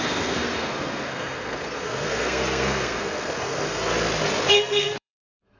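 Car engine and street noise as a car pulls away, with a short car horn toot about four and a half seconds in; the sound then cuts off suddenly.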